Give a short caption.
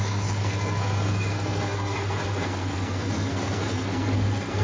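Union Pacific diesel freight locomotive approaching and passing, loud, with its horn sounding.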